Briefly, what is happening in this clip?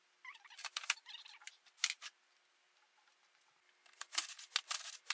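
Hand tools and metal parts being handled on an old small engine during disassembly: scattered metal clicks, knocks and scraping, with several louder clusters of clanks and scrapes spread through.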